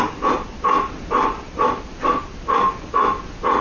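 A man's short, rhythmic breaths, about two a second, from the effort of holding a prone superman position while making small flutter kicks.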